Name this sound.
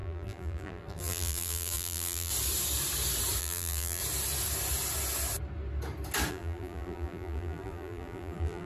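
running water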